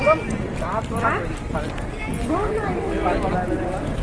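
Men's voices talking nearby without clear words, with one short sharp knock just after the start.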